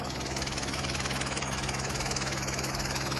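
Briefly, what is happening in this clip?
A motor runs steadily with a constant low drone.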